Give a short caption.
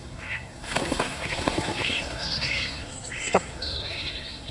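Birds calling and chirping around a pond.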